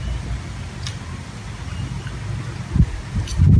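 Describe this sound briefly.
Metal spoon and fork clicking lightly against a plate while someone eats rice, a few separate clinks.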